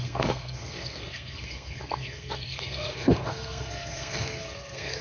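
Birds chirping and trilling in the background, with one sharp knock a little past halfway.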